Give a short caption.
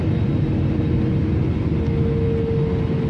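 Steady jet engine and airflow noise inside the cabin of an Airbus A321neo in descent.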